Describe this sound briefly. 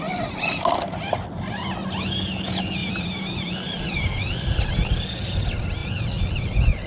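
Small electric motor and gears of an Axial SCX24 micro crawler RC truck whining, rising and falling in pitch with the throttle, with scattered clicks and knocks of the tyres and chassis on rock.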